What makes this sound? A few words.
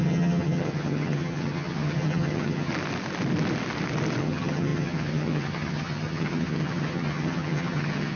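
thunderstorm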